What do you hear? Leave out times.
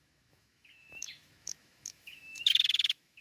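Female prenjak calling persistently.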